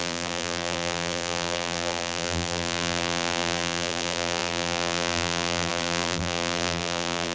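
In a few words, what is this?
rain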